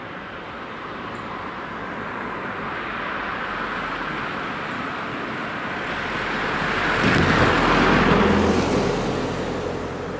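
A car drives over the level crossing and past close by. Its tyre and engine noise rises to a peak about seven and a half seconds in, with a low rumble as it passes, then fades away.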